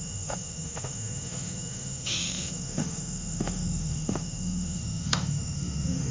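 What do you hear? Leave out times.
Steady high-pitched chirring of crickets, with scattered small clicks as the metal parts of a miniature model train are coupled by hand.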